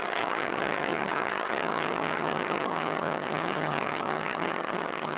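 Audience applauding at the end of a talk, a steady wash of many hands clapping.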